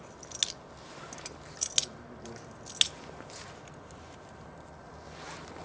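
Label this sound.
rifle loading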